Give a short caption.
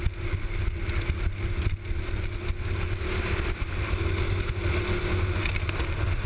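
Honda box-stock kart engine, a small single-cylinder four-stroke, running hard through a race lap, its pitch rising and falling slightly as the kart goes through the corners.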